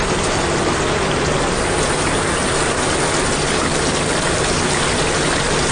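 Prawn curry sauce simmering gently over low heat: a steady, even bubbling and light sizzling of the oily gravy around the prawns.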